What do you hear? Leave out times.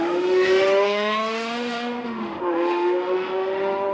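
Wiesmann GT sports coupe accelerating hard past the microphone.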